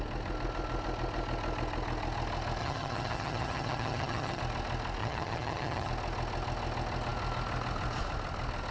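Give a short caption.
Belarus MTZ-2022.3 tractor's diesel engine, just started for a test run, running steadily at idle, heard up close at the open engine bay.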